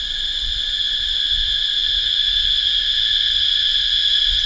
Cicada sounds
Binaural recordings
Sony PCM D100+ Soundman OKM II
Yuchi Township, 華龍巷43號